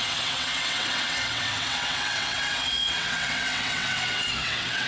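Handheld circular saw running steadily as it cuts through a timber batten, the blade's noise in the wood loud and even throughout.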